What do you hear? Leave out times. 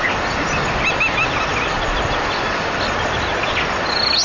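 Outdoor field ambience.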